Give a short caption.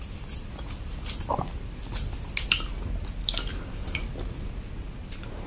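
Close-miked chewing of eba (cassava garri) dipped in egusi soup: irregular wet smacks and clicks of the mouth.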